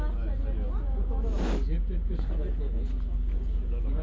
Tournai, Belgium - Sunday Flea Market
Tournai flea market on Sunday morning
Wallonie, België / Belgique / Belgien, 27 February 2022